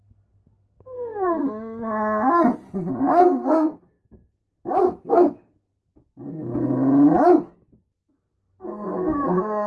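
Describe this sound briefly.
Great Dane "talking": a string of drawn-out, howl-like calls that bend up and down in pitch, broken by short pauses.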